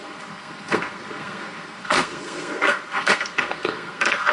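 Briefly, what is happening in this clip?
Grey ribbon cable being handled and its thin wires peeled apart by hand.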